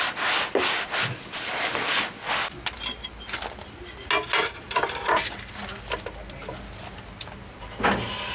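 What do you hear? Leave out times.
Hand tiling work: a trowel scraping and clinking against ceramic tiles and mortar in irregular strokes, with short ringing knocks in clusters.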